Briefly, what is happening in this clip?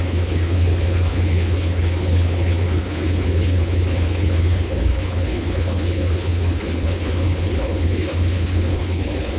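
SATA 4000 RP spray gun hissing as it lays clear coat on a car body, over the steady low hum of the paint booth's air handling.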